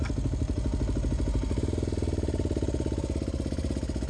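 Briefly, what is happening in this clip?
Husqvarna enduro dirt bike's engine running steadily at low throttle as it is ridden slowly over rocks.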